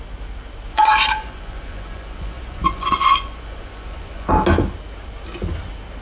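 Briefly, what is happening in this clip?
Metal spoon clinking and knocking against the dishes as sauce is spooned onto a plate and spread: a few separate clinks, the first one ringing briefly.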